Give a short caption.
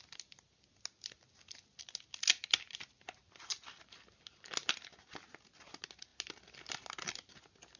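Waxed-paper wrapper of a 1985 trading-card wax pack being torn open and crinkled by hand.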